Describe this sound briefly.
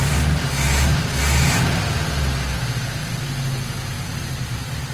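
The 1957 GMC 100 pickup's engine is running after years of sitting, its throttle worked by hand at the carburetor so the engine speed rises and falls a few times. It sounds worn ('whooped') but has no audible knock, which the owner takes as a sign that the engine did not seize.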